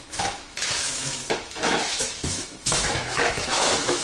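Packaging being handled inside a cardboard box: plastic wrap and paper rustling and crinkling in irregular bursts, loudest about three and a half seconds in.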